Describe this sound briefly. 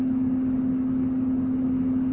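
A steady hum at one constant pitch, with a faint even hiss underneath.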